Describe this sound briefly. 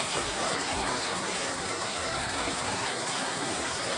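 Floodwater rushing and churning along a street during a storm, a steady, unbroken rush of water.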